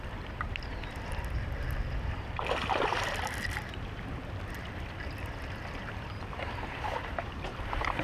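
Water lapping and sloshing against a floating dock, with wind rumbling on the microphone. Two short splashy surges stand out, one about two and a half seconds in and a louder one near the end.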